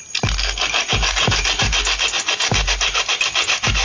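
Solder rubbed back and forth against sandpaper in quick, even strokes, a steady scratching as the solder is ground into fine particles. There is a brief lull just after the start.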